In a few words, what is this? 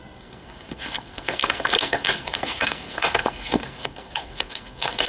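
packaging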